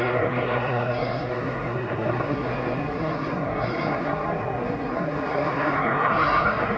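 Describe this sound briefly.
Police helicopter flying overhead at height: a continuous drone of rotor and engine that swells and fades a little as it circles.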